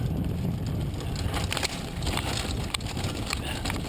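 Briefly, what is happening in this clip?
Mountain bike descending a rough dirt singletrack at speed: a continuous rumble of wind over the GoPro's microphone and tyres on dirt, with the bike clattering and rattling over bumps and roots.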